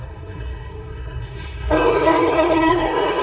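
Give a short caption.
A grade-crossing bell rings rapidly and steadily.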